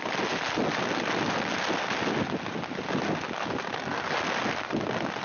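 Heavy rain falling steadily, with a few brief louder gusts or spatters on the microphone.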